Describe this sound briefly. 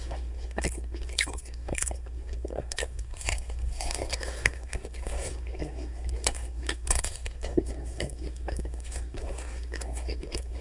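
Close-miked biting and chewing of sauced chicken wings: many irregular short crunches and clicks as meat is bitten and pulled off the bone, over a steady low hum.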